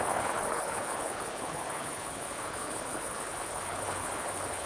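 Crickets chirring steadily at a high pitch in the background, faint and continuous.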